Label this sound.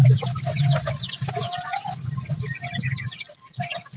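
chicken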